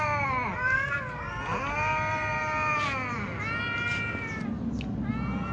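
Cats meowing at mealtime: a run of about five long, drawn-out meows one after another, begging to be fed, growing fainter toward the end.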